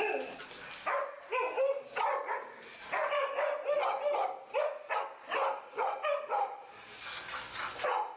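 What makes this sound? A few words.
dog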